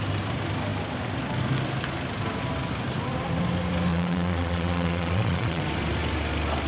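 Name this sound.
street traffic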